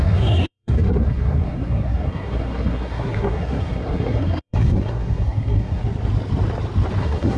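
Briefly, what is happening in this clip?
Auto-rickshaw engine running steadily as the three-wheeler drives along, heard from inside the open cab with road and wind noise.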